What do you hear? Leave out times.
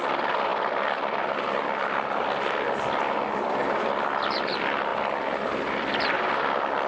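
Eurocopter AS550 Fennec helicopter flying overhead: a loud, steady rush of turbine and rotor noise that holds at an even level throughout.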